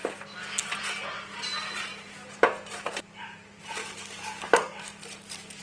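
Crushed lemongrass stalks rustling as they are spread by hand over a perforated stainless steel steamer tray, with a few sharp clicks and knocks against the metal pot, the loudest at the start, about two seconds in and about four seconds in.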